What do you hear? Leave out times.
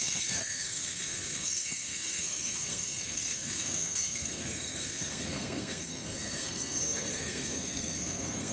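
Freight cars of a long mixed freight train (boxcars, tank cars, covered hoppers) rolling past close by: a steady rumble of steel wheels on the rails, with thin high wheel squeal drifting in and out.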